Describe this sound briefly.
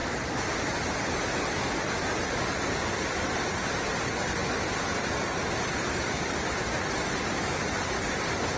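River water pouring over the small drops of a stepped riverbed, a steady rushing sound with no change.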